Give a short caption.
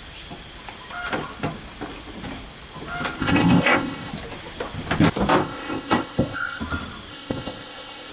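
A steady high-pitched insect drone, with scattered knocks and clinks of seasoning jars and bottles being picked up and set down on a wooden counter.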